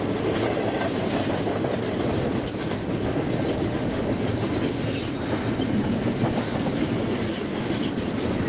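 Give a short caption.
Double-stack intermodal freight train's loaded well cars rolling steadily past over a grade crossing: a continuous loud rumble of steel wheels on rail with clattering over the track.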